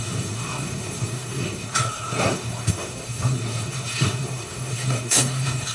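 Kitchen clatter over a steady low hum: scattered light clicks and one sharp clack a little after four and a half seconds in, from a pan heaped with kangkong and the utensils handled around it.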